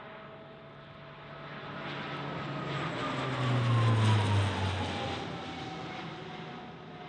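Alenia C-27J Spartan's twin Rolls-Royce AE 2100 turboprops as the aircraft flies low overhead. The engine and propeller sound swells to its loudest about four seconds in, the engine tones sliding down in pitch as it passes over, then fades as it flies away.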